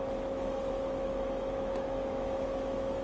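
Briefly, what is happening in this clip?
A steady machine hum holding one constant pitch, with no change in level.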